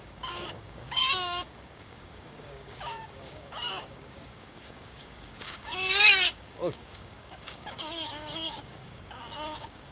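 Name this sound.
otter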